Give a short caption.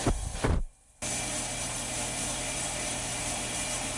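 Split-system heat pump outdoor unit running close by, the compressor humming under the steady rush of the condenser fan. It is running a pump-down with the liquid-line service valve closed, so the compressor pulls the refrigerant into the outdoor unit.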